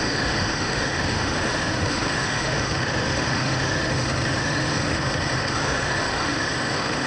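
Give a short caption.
Borewell drilling rig boring into the ground.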